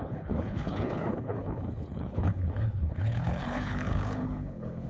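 Off-road trophy truck's engine at racing throttle, at first a rough, dense rush of engine noise. About three seconds in a clear engine note takes over as the truck passes close, dipping in pitch as it goes by.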